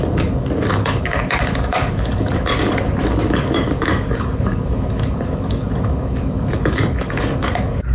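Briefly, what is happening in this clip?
A cat crunching dry kibble from a stainless steel bowl.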